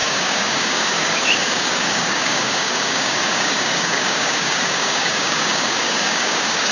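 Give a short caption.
Steady even hiss of forest background.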